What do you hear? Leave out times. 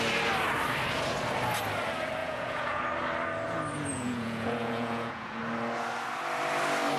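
Several BMW cars driving past in turn at speed.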